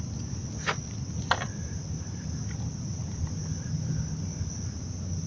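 Crickets trilling steadily and faintly in a high band, with two small clicks about a half and one and a half seconds in.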